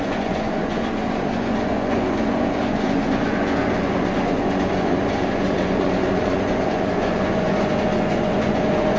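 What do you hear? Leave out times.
Steady mechanical hum with several held tones that shift in pitch now and then, growing a little louder.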